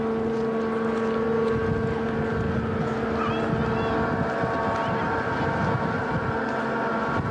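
Steady droning hum from an unseen machine, with wind buffeting the microphone. A few faint high chirps come about three seconds in.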